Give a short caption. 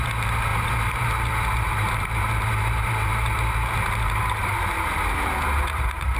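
Škoda 1.8 turbo four-cylinder engine of a rallycross buggy, heard from onboard. It runs at low revs while the buggy rolls slowly.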